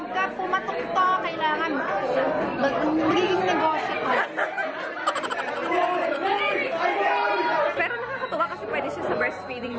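Speech only: several people talking excitedly over one another amid general chatter.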